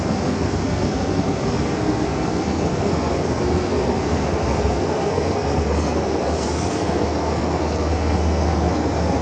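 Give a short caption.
MTR Island Line M-Train departing a station.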